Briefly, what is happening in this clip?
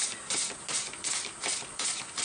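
Tarot deck being shuffled by hand.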